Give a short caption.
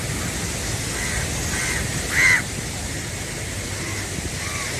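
Steady wash of surf and wind.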